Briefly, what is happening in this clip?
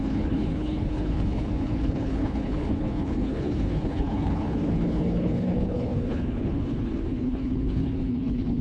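Aprilia Tuono V4 Factory's V4 engine running at riding pace, its pitch climbing under throttle and dropping back several times as the rider accelerates and rolls off through bends. A steady rush of wind lies underneath.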